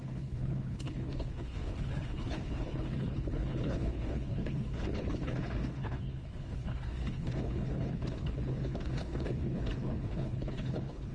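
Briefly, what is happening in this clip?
Mountain bike rolling over a dirt forest trail: a steady rumble of tyres and wind on the microphone, with frequent rattles and clicks from the bike over roots and rough ground.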